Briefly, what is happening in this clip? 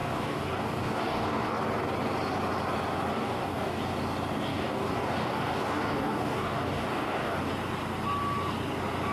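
Heavy construction machinery running steadily.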